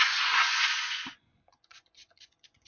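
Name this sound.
compressed air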